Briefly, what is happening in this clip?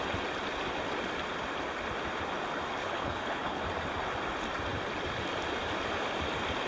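A creek running over shallow riffles and small rocky drops: a steady rushing of water.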